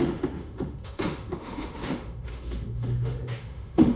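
Hand chisel scraping and chipping hardened old glazing putty out of a wooden window sash's glass rabbet, in irregular strokes with the loudest one near the end.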